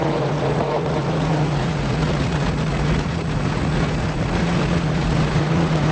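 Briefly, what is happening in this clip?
ParkZone T-28 Trojan RC plane's electric motor and propeller whining, heard from the onboard camera with air rushing past.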